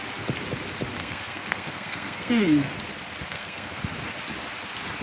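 Steady rushing of a flooded, rain-swollen creek mixed with falling rain, with scattered faint ticks. A short wordless voice sound with a falling pitch about two and a half seconds in.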